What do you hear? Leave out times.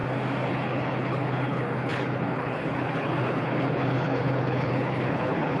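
Distant DF200 diesel-electric freight locomotive approaching with a steady low engine drone that grows gradually louder, over a constant wash of city noise.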